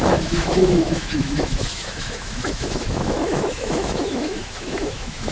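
A dove cooing, a few low notes in the first two seconds, over low wind noise on the microphone.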